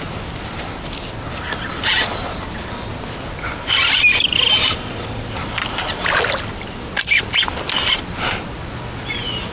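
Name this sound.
canoe paddle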